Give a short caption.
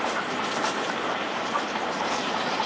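LNER K1 2-6-0 steam locomotive and its coaches running past: a steady train noise.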